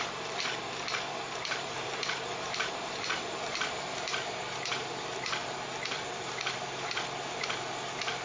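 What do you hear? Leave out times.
Homemade beta Stirling engine running under blowtorch heat.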